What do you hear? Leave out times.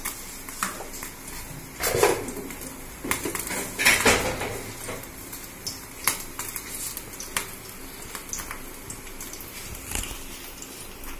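Occasional clinks and knocks of kitchen utensils and cookware.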